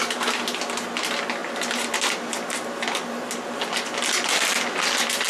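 Plastic bag of shredded cheese crinkling and crackling as fingers work it open, a steady run of small crackles that gets louder a little past two-thirds of the way through.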